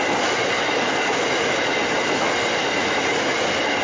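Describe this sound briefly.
Coal train hopper wagons rolling past, their wheels running on the rails with a steady high-pitched whine over the rumble.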